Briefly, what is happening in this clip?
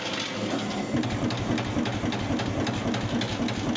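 A CNC sheet-metal laser cutter runs with a steady hum and a few brief hisses.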